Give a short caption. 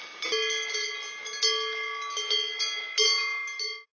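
Bells worn by cows clanking irregularly, several bells ringing over one another with a few louder clangs.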